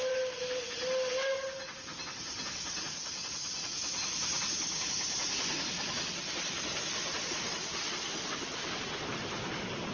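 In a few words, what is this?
steam train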